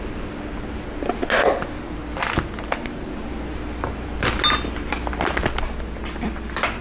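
A spoon tapping and clinking against a bowl as sauce ingredients are spooned in: about six light knocks, the loudest under one and a half seconds in, one with a short ringing tone near the middle.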